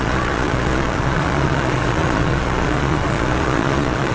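Star Ferry under way, heard from the lower deck: a steady low engine hum under the rushing wash of water along the hull as the ferry cuts through the harbour waves.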